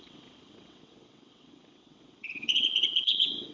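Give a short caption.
Two ducklings peeping in bursts of rapid, high, repeated peeps.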